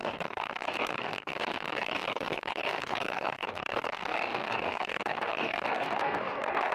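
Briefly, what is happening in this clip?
Ford Raptor pickup's tyres rolling over a loose gravel and rock trail.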